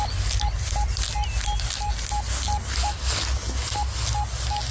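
XP Deus II metal detector giving a run of short, identical mid-pitched beeps, about two to three a second, as the coil is swept back and forth over a buried metal target. The beeps stop just before the end.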